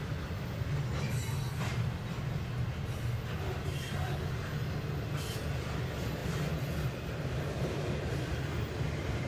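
Double-stack intermodal well cars loaded with containers rolling past: a steady low rumble of steel wheels on rail, broken by a few sharp clanks.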